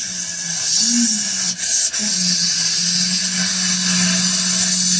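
Steady hiss, with a low hum beneath it that wavers at first and then holds steady from about one and a half seconds in.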